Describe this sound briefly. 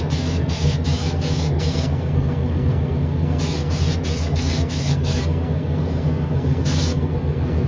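Testors Extreme Lacquer aerosol spray can hissing in dozens of short bursts, some in quick clusters, as light coats of lacquer are misted onto a model car body. Underneath runs the steady low hum of the spray booth's exhaust fan.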